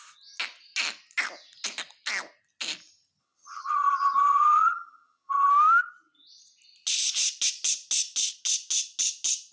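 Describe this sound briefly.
A person making calling noises at a puppy.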